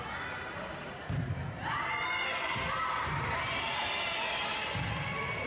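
High-pitched shouting and cheering from girls and spectators in a gymnasium during a volleyball rally, swelling about one and a half seconds in. A few dull thuds from the play sound under the voices.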